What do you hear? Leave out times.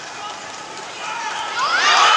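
Excited shouting as a football attack builds.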